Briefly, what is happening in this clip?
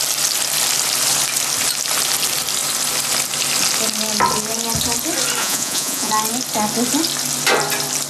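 Sliced onions frying in hot oil in a kadhai: a loud, steady sizzle from the moment they hit the oil.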